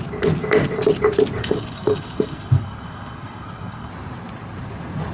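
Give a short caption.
Sil batta grinding.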